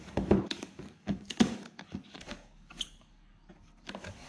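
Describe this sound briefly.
A cardboard shipping box being opened and emptied by hand: the cardboard flap and insert rubbing and scraping.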